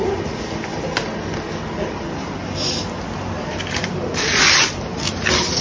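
Pedicure spa chair's massage mechanism running with a steady low motor hum. A sharp click comes about a second in, and a few short rustling scrapes follow in the second half, the loudest about three-quarters of the way through.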